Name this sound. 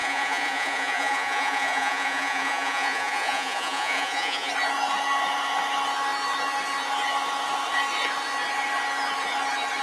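heat gun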